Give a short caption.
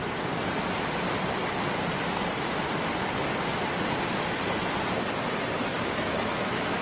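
Flash-flood water rushing, loud and steady, its tone shifting slightly a few times.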